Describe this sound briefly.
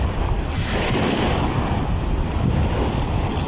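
Small waves washing up over the sand at the water's edge, with wind buffeting the microphone.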